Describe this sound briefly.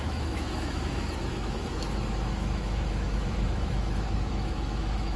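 Low, steady vehicle rumble.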